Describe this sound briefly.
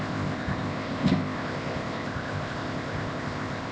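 River rapids rushing steadily.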